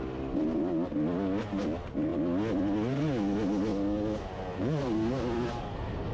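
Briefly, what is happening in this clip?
Motocross dirt bike engine being ridden hard, its revs climbing and dropping again and again as the rider works the throttle and shifts.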